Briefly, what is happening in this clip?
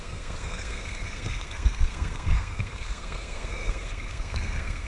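Sea water rushing and splashing around a person in a wetsuit moving through the water, with a steady low rumble on the microphone. A few sharper slaps of water stand out.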